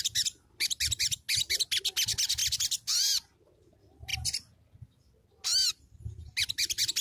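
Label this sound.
sunbird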